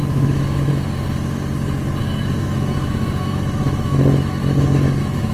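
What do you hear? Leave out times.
Engine of a snow-plowing machine running steadily, heard from inside its cab, with a few brief knocks.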